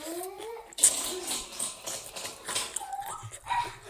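Chewing and crunching of fresh leafy greens, with a sharp crunch about a second in, and several rising whining calls over it, one climbing through the first second and more near the end.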